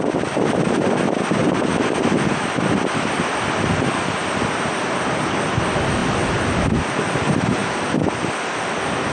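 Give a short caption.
Wind buffeting the microphone in irregular gusts over a steady outdoor hiss.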